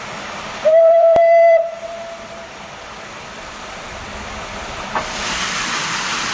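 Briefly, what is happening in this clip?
Steam locomotive.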